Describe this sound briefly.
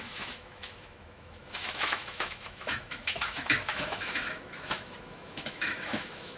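Paper files, boxes and folders handled on metal storeroom shelving: irregular knocks, clicks and paper rustling.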